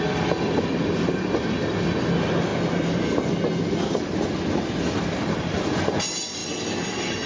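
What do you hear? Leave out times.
Freight cars of a CSX train rolling past close by: a steady loud rumble of steel wheels on the rails, with clickety-clack over the rail joints and some wheel squeal.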